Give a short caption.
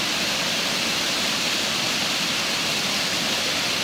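Water pouring over a concrete dam spillway and churning into white foam below: a loud, steady rush.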